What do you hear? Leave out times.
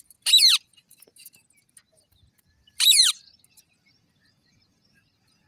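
Indian ring-necked parakeets calling.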